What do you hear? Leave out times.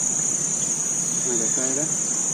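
Steady, high-pitched insect chorus, an unbroken shrill drone from the marshy lagoon edge at dusk.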